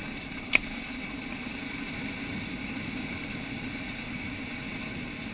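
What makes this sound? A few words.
motorcycle engine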